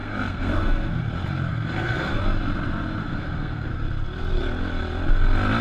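Motocross dirt bike engine running hard under a rider, its pitch rising and falling repeatedly as the throttle is opened and closed over the track.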